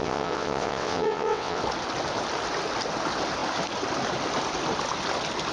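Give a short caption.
Water rushing and splashing against the side of a vehicle as it drives through a river ford.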